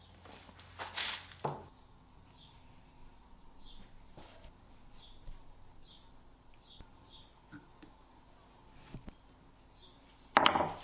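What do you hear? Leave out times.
Metal tools and hydraulic cylinder parts clinking and knocking as they are handled on a workbench.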